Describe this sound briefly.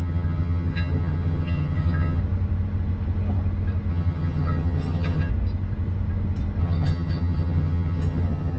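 Excavator's diesel engine running steadily, heard from inside the operator's cab.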